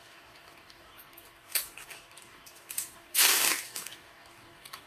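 Plastic cookie wrapper being handled: a few small crinkles and clicks, then one short, loud rip as it is torn open a little past halfway.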